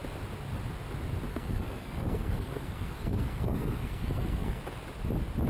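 Honda TRX450R quad's single-cylinder four-stroke engine running at low revs as it turns slowly, its low rumble mixed with wind buffeting the microphone.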